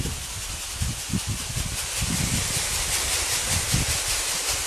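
Wheat grain rustling and hissing as it is shaken in a large round sieve, with irregular low rumbling from wind buffeting the microphone.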